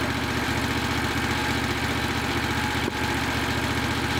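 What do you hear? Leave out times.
Wood-Mizer LX150 sawmill's engine running steadily.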